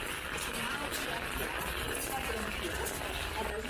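Footsteps crunching on a wet gravel path, an irregular run of short crunches over a low steady rumble.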